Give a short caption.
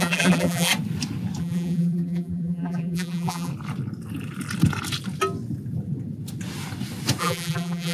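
Camp cookware handled: hot water from a steaming metal pot going into a mug and stirred with a spoon.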